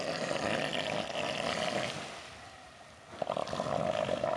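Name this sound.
elephant seal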